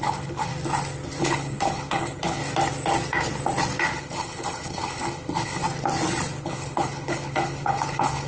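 A spatula stirring whole spices (coriander seeds, peppercorns, cumin, cardamom, cinnamon and cloves) roasting in a nonstick frying pan: irregular scraping strokes with the seeds rattling across the pan, roughly two a second.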